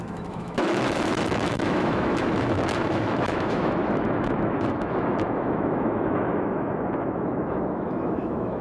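Demolition charges blowing up a suspension bridge: one sharp blast about half a second in, then a few more cracks over the next few seconds under a long rolling rumble that slowly fades.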